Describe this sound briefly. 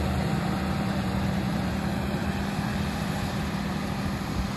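Self-propelled flax puller's engine running steadily as it pulls flax.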